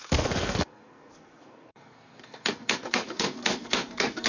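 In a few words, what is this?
clicking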